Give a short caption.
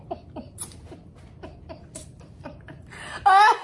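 A woman laughing: soft, quick pulses of laughter that taper off.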